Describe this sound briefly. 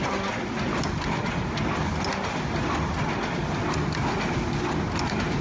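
ZBJ-NZZ middle-speed paper cup forming machine running: a steady mechanical clatter of many quick clicks and knocks over a low hum.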